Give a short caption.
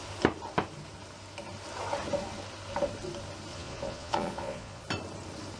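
Chopped tomato, onion, garlic and carrot sizzling in a frying pan while a wooden spoon stirs them. Several sharp knocks of the spoon and bowl against the pan are spread through the sizzle.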